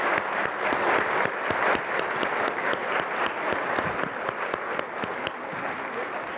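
Large seated audience applauding, a dense spread of hand claps that fades away over the last two seconds or so.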